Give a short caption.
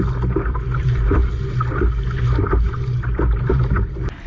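Wind buffeting a kayak-mounted camera's microphone as a loud, fluttering low rumble.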